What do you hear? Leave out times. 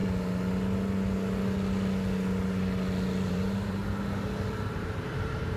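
Diesel engine of a Liebherr 952 hydraulic excavator running steadily under working load while it digs and loads a dump truck.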